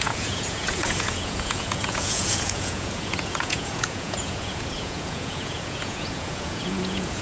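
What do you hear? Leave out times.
Steady high-pitched drone of insects, with scattered small clicks and a few short rustles of close-by handling.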